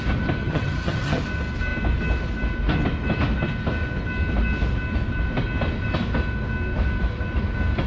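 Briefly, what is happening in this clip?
Freight train of tank cars rolling through a grade crossing, a steady low rumble with wheels clacking over the rail joints. A steady high-pitched tone rings over it.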